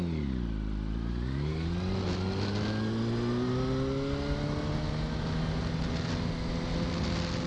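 2005 Yamaha R1's inline-four engine pulling away from a stop. Its pitch rises and drops twice near the start as it shifts up, then climbs slowly and steadily as the bike gathers speed.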